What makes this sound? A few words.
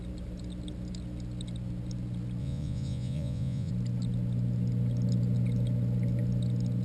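aquarium pump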